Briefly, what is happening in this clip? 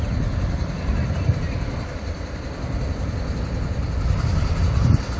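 Steady outdoor rumble, low and unsteady.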